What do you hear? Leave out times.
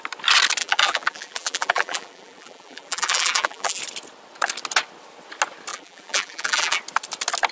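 Cordless drill/driver driving screws into the 1x2 wooden frame.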